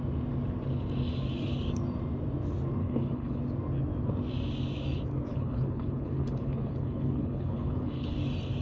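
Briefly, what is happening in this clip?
A boat's motor idles with a steady low hum.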